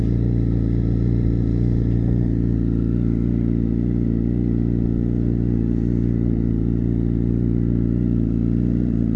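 Honda CBR1000RR's inline-four engine idling steadily through an Akrapovič exhaust with the dB killer removed.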